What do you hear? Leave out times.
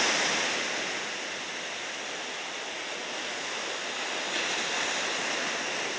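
Ocean surf: waves breaking and washing in.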